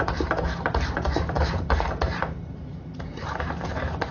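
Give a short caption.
Spoon stirring and scraping around a ceramic bowl of sugary char siu marinade, mixing to dissolve the sugar.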